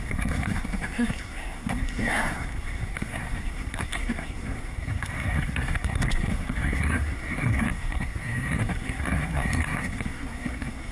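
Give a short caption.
Wind rumbling on the microphone of a kayak-mounted camera, with water splashing and dripping from paddle strokes. Faint voices of nearby kayakers now and then.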